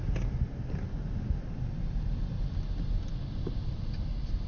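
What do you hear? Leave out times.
A car driving at speed with a side window open: steady low road and wind rumble, with a couple of faint clicks.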